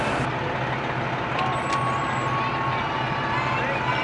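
Fire trucks idling at the curb: a steady low engine hum under outdoor street noise, with a faint steady higher tone joining about one and a half seconds in.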